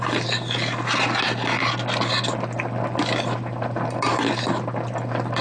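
A spoon stirring and scraping porridge in a metal pot, with irregular scrapes and clinks against the pot, over a steady low hum.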